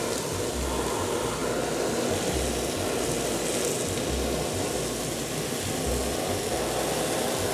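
Handheld butane kitchen torch burning with a steady rushing hiss as its flame is played over sate maranggi skewers in a grill pan, searing the meat.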